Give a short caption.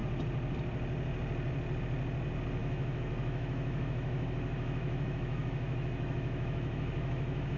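Kioti DK5310 compact tractor's diesel engine running steadily just after starting.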